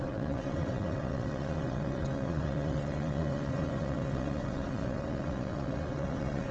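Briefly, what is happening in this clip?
Steady machinery hum with several fixed tones, from a ship's heavy fuel oil purifier (centrifugal separator) just started and slowly running up to speed among the other running engine-room machinery.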